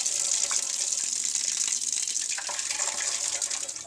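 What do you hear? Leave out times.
Water tap turned on, running in a steady stream and splashing over a forearm.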